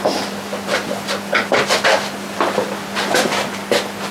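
Painting tools scraping and dabbing thick oil paint: a run of short, uneven scratchy strokes over a faint steady hum.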